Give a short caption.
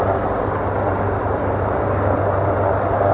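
An engine running steadily and loudly, with a thin high whine above it that holds the same pitch.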